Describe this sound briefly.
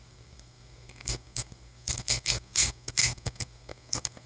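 Small plastic doll being handled and worked off its toy plastic salon chair: a few scattered clicks.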